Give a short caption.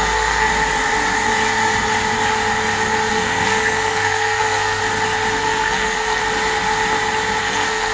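Tata Ace mini truck's engine running as it pulls away.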